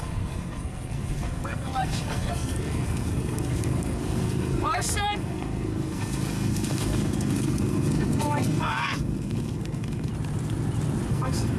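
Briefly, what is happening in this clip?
Steady low rumble of wind on the microphone.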